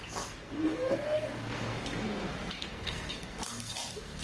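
Pani puri being eaten: crisp puri shells cracked open and dipped into a bowl of spiced water, with wet squishing and chewing. A short rising vocal sound comes about half a second in.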